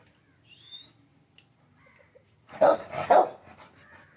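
Rottweiler barking twice in quick succession, two loud, short barks about half a second apart.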